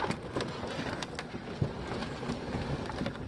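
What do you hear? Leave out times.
Rattling, knocking and scraping of a tracked robotic carrier and the plastic tub it tows as they run over a rough forest trail and snow.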